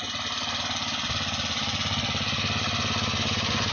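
The single-cylinder petrol engine of a walk-behind power tiller running steadily with a rapid pulsing beat, growing louder throughout.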